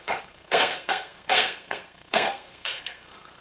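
Hammer blows on a bar driven up the exhaust of a 2013 Kawasaki ZX-6R, pounding out the catalytic converter. There are four heavy strikes a little under a second apart, each with a lighter one after it and a short metallic ring.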